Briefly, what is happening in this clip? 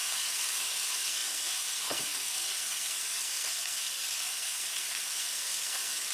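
Seasoned chicken pieces sizzling steadily in hot oil in a dutch pot.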